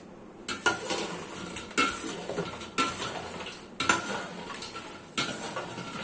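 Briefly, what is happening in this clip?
Crisp fried potato fries tossed by hand in a stainless steel bowl to coat them in spice: repeated irregular clattering and scraping of the fries against the metal, with a light ring from the bowl.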